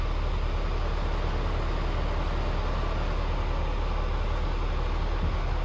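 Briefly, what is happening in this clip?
Scania R440's 13-litre straight-six diesel running at idle, heard from inside the cab.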